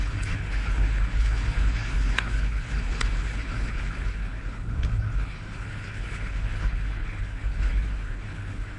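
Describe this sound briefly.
Honda motorcycle engine running on the move.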